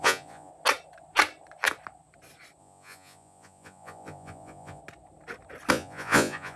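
Fingernails tapping on a taut, filled rubber balloon: four sharp taps about half a second apart, lighter clicking, then three more sharp taps near the end.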